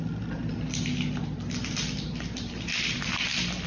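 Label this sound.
plastic wrapper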